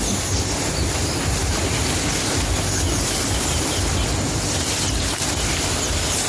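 Footsteps and leaves rustling as someone pushes through dense leafy undergrowth, over a low, uneven rumble on the microphone and a few faint bird chirps.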